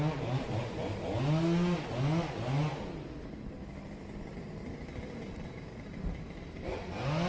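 A street vehicle's engine revving, rising and falling in pitch in about four quick swells, then quieter traffic noise, then the engine pitch rising again and holding steady near the end.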